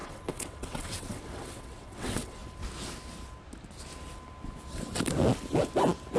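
Clothes being handled and stuffed into a backpack, with soft fabric rustling, then a run of several quick, loud zip strokes about four and a half seconds in.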